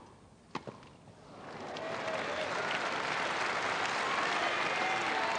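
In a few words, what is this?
tennis crowd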